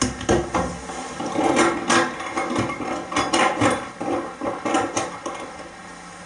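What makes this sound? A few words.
slug tin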